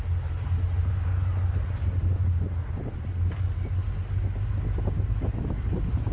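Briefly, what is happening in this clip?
Open safari game-drive vehicle driving: a steady low engine and road rumble with wind noise on the microphone and scattered light knocks and rattles.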